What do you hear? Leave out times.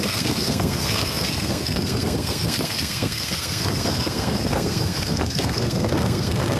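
Snowmobile running steadily at speed, with wind buffeting the microphone.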